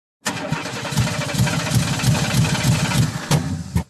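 An engine starting up and running with a regular low throb about three times a second, then cutting off sharply.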